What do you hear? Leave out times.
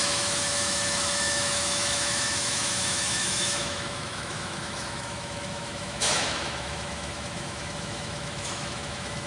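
Holden Commodore 3.6-litre V6 engine idling steadily.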